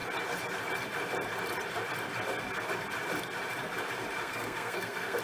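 Bosch front-loading washing machine running its 90 °C drum clean programme, the drum turning with hot soapy water tumbling inside. A steady running sound with a faint steady high tone.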